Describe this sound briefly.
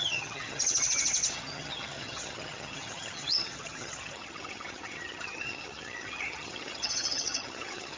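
A mix of recorded songbird calls, with short rising whistles, quick chips and fast buzzy high trills coming in bursts, over a steady rush of running water.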